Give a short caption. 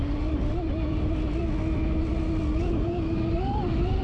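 Electric dirt bike's QS138 brushless motor and gear reduction whining under throttle.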